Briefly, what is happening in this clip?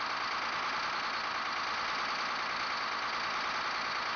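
Starboard main diesel engine of a Gulfstar 49 motor yacht firing up in its engine room.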